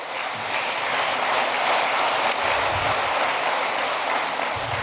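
Applause from a large seated audience, a dense even clapping that builds over the first couple of seconds and tails off near the end.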